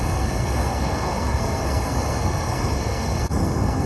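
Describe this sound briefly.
Wind rumbling on the microphone under a steady faint high hiss.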